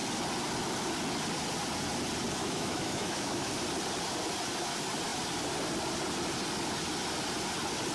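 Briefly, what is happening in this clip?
Truck-mounted drum wood chipper running under load, chipping logs and branches: a loud, steady rushing noise with an engine underneath.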